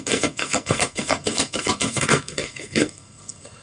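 A deck of tarot cards shuffled by hand: a rapid run of papery card clicks that stops about three seconds in.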